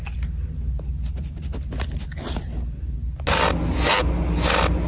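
Wooden rocking chair rocking, its rockers scraping or creaking in an even rhythm of about one stroke every 0.6 seconds, starting a little over three seconds in. Before that, only faint rustling and small clicks.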